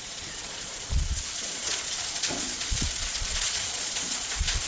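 Chopped broad beans and onions sizzling softly in hot oil in a non-stick pan, with a wooden spatula stirring and scraping a few times.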